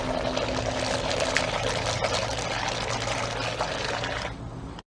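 Small radio-controlled model boat running across the water, its propeller churning and splashing with a low steady hum underneath. The sound cuts off suddenly near the end.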